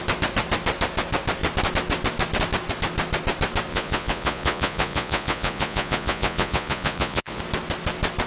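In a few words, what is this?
bat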